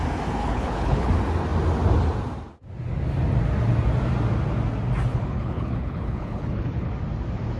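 Steady road traffic noise with a low rumble, mixed with wind on the microphone. The sound drops out for an instant about two and a half seconds in, and the low rumble is stronger after it.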